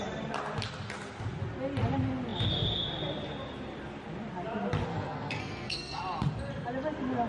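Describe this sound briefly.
Indoor volleyball rally: sharp smacks of hands and arms hitting the ball, shoes squeaking on the wooden court, and players' voices calling, all echoing in a large hall.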